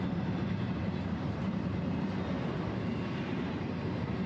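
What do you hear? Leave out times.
Intermodal freight train of double-stack well cars rolling past: a steady, loud rumble and clatter of steel wheels on the rails.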